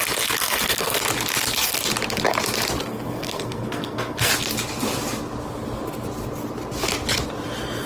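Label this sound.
card pack wrapper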